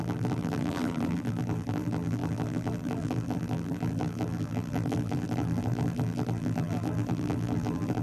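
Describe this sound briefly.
Drag-racing motorcycle engines running loud and revving.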